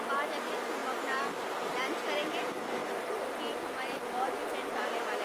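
A woman talking over the steady noise of city traffic and buses.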